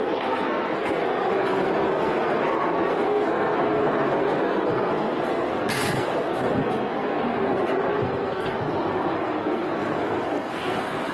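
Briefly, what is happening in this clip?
Steady, echoing rumble of ocean surf inside a sea cave.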